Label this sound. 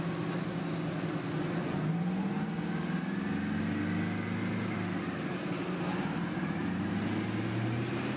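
fire truck engine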